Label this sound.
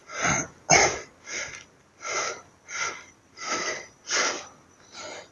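breathing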